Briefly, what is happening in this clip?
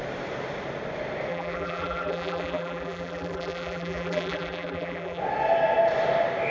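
Ice hockey rink ambience: a steady wash of noise from skating and play at the far end of the ice, echoing in the arena.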